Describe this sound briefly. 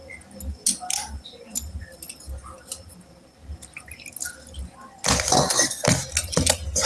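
A hand squeezing and mixing shredded cabbage with gram flour and rice flour in a stainless steel bowl, making pakoda dough: crunchy, squishing bursts against the bowl.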